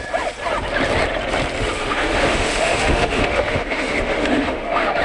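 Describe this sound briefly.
Traxxas Rustler 4x4 RC truck driving fast over dry leaves and sticks, heard from a camera mounted on the truck: a loud, rattly mix of electric motor, drivetrain and tyres crunching the forest floor. It cuts out briefly several times.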